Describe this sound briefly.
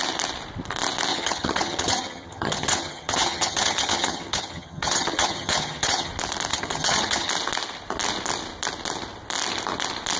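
Consumer fireworks going off: a continuous, dense crackle of rapid pops and sharp bangs.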